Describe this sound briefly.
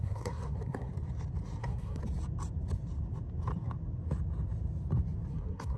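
Plastic retaining clips being pushed into the footwell trim panel under an Audi's glovebox: scattered sharp plastic clicks and knocks.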